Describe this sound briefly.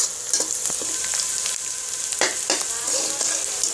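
Sliced onions sizzling in hot oil with cumin seeds in a metal kadhai, a strong steady sizzle.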